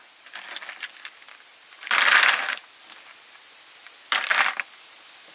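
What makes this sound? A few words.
snail shells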